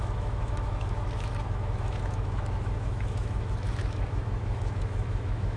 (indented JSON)
{
  "title": "Wik, Kiel, Deutschland - Ship on Kiel Canal passing right to left",
  "date": "2016-08-31 19:58:00",
  "description": "Ship on Kiel Canal passing right to left, some birds and waves following the ship, distant train crossing a bridge\nZoom H6 recorder, MS capsule",
  "latitude": "54.37",
  "longitude": "10.09",
  "altitude": "5",
  "timezone": "Europe/Berlin"
}